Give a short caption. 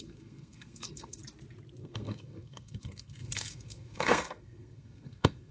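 Water poured from a plastic jug over a truck camper's storage compartment door, splashing and dripping down the side wall in scattered small ticks and patters: a water test of the door's new rubber seal.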